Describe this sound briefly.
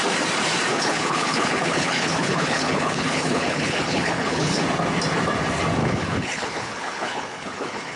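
Hudswell Clarke 0-6-0 saddle tank steam locomotive hauling a coach past at close range, with steam hissing and wheels clicking over the rail joints.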